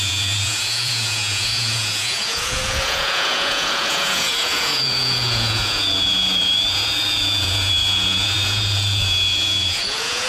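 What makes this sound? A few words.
angle grinder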